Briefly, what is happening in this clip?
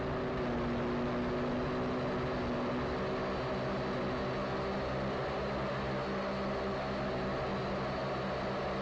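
WLToys V222 toy quadcopter's small electric motors and propellers buzzing steadily, heard up close through its onboard camera's microphone.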